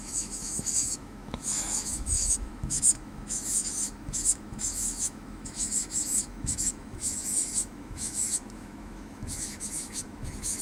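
Stylus scratching across a touchscreen display in a quick run of short handwriting strokes, each a faint, hissy scrape, with brief gaps between them and a pause of about a second near the end.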